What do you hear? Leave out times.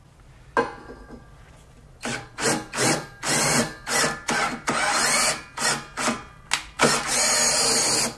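Cordless drill boring into steel C-channel.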